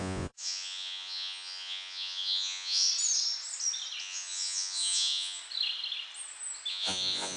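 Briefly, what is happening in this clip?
Outdoor ambience in cut-together pieces.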